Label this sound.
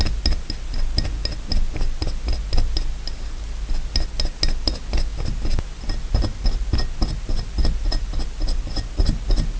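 watch movement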